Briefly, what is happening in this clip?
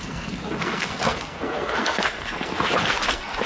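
Shallow river rapid rushing, with splashing and sloshing from feet wading through it in uneven surges.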